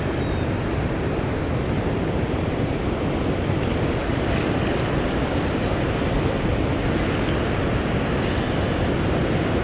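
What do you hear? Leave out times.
Steady roar of water rushing through a dam spillway, an even rushing noise that holds at one level throughout.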